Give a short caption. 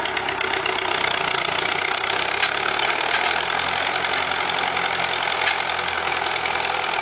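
Farm tractor engine running steadily under load while pulling a mounted plough through the soil.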